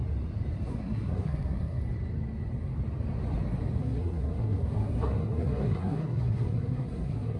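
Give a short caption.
Double-stack intermodal container well cars rolling past close by: a loud, steady rumble of steel wheels on rail.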